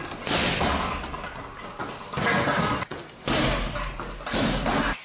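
Kicks striking a heavy punching bag: about five loud, heavy slams, each with a long echoing tail, the later ones over a deep low rumble.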